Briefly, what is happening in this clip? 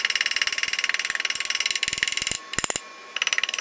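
Rapid light taps of a small ball-peen hammer on gasket paper laid over a metal engine part, cutting the gasket out by beating the paper through against the metal's edges.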